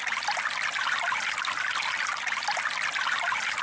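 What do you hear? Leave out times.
Gentle trickling water flow, steady and unchanging, with many tiny splashes and drips.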